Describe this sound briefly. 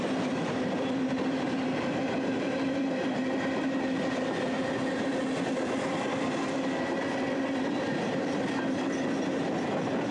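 Freight train's flatcars rolling past: a steady, loud rumble and clatter of steel wheels on rail, with a constant hum running through it.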